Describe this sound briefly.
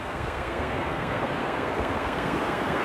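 Surf breaking along a beach.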